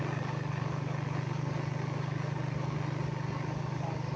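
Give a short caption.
Engine of a moving road vehicle heard from on board, a steady low hum under road and wind noise while cruising.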